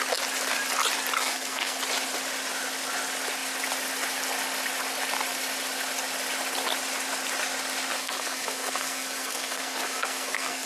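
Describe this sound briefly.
A goat chewing and crunching cucumber chunks, with wet, irregular crunches and clicks. A steady low hum runs underneath.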